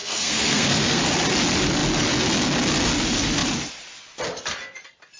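A rocket-belt jetpack firing: a loud rush of rocket thrust with a deep rumble. It swells in over about half a second, holds steady for about three and a half seconds, then cuts off sharply.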